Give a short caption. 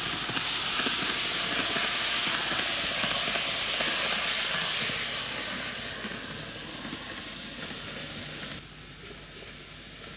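N-gauge model train (TOMIX Kintetsu 80000 series Hinotori, six cars) running on its track.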